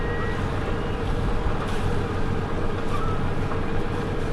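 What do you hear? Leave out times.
Sailing yacht's engine running steadily under way while the boat motors slowly, a constant low hum.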